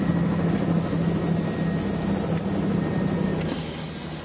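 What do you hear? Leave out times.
Helicopter engine and rotor noise heard from inside the cabin: a loud, steady drone with a low hum and a thin steady whine.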